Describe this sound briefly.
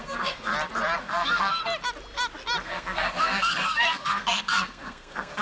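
A flock of domestic geese honking continuously, many calls overlapping.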